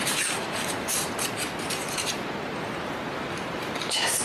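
Construction-paper stencil cut-outs rustling and crinkling as hands handle them on watercolour paper: a run of short crisp crinkles in the first two seconds, a lull, then a flurry of handling near the end.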